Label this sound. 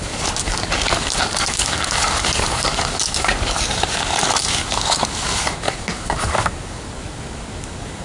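desk object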